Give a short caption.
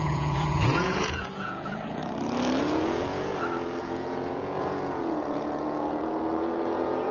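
Street drag-race launches.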